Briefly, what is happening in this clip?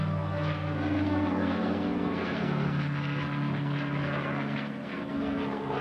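A TF-51 Mustang's Packard Merlin V-12 engine and propeller running at display power as the fighter maneuvers overhead, the engine note shifting up and down in pitch several times.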